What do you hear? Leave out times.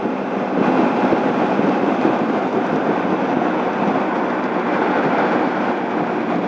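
Wind rush and road noise from a Honda ST1100 sport-touring motorcycle cruising at freeway speed, with the engine running underneath.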